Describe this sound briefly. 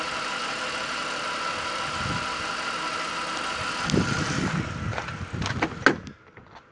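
Ford BA Falcon's 4.0-litre inline-six petrol engine idling steadily, heard close from the open engine bay, with a steady high whine over the running.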